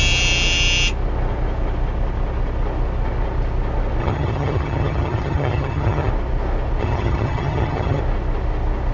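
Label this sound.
truck engine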